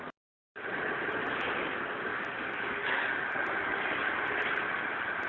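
Steady city street background noise with a faint steady high whine running through it, broken by a short dead dropout under half a second in where the recording cuts.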